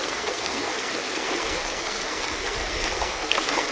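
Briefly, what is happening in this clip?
Steady rush of a fast-flowing river running over its bed.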